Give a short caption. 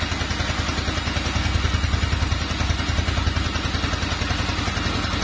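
Sawmill machinery running steadily while a teak log is sawn into boards: a continuous mechanical drone.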